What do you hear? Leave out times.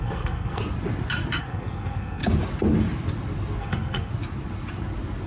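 Scattered light clinks and knocks of wooden chopsticks against a ceramic rice bowl and dishes during a meal.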